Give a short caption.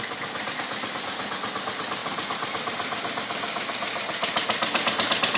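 Several tractor engines running as a line of tractors drives slowly past.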